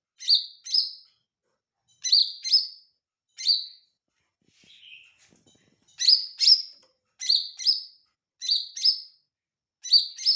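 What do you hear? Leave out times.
Green leafbird (cucak ijo) singing.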